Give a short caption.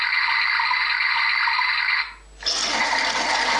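LIMO TOY toy washing machine running. A few clicks of handling and button presses come first.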